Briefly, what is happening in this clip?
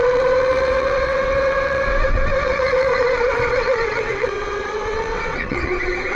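Electric go-kart motor whining, its pitch climbing as the kart accelerates and sinking as it slows for corners, over and over through the lap. A few short knocks sound over it.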